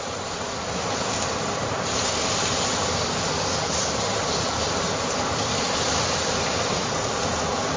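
Marinated chicken breasts sizzling steadily on a hot, fat-free ridged griddle pan. The sizzle grows louder about half a second in, as the breasts are turned over with tongs.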